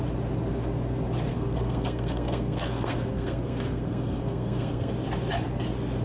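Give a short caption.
Light scattered clicks, scrapes and rustles of hands handling a foam cup on a table, over a steady low hum.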